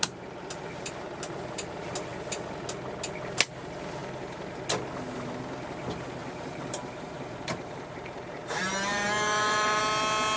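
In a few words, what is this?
washer pump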